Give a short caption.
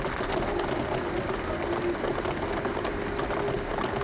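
Steady heavy rain pattering on surfaces.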